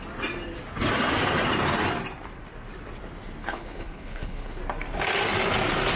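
Busy town street ambience, with two louder swells of passing noise, about half a second in and again about four and a half seconds in.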